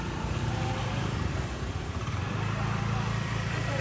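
A motor vehicle engine idling with a steady low hum that grows stronger in the second half, over faint voices.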